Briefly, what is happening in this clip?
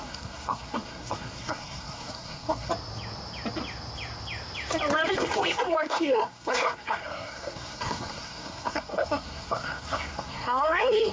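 Cornish Cross broiler chickens clucking in short, scattered calls.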